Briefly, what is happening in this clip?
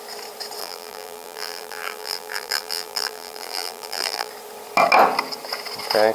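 Scissors cutting through a flattened cardboard toilet paper tube.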